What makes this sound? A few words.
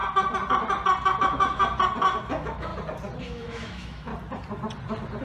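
chicken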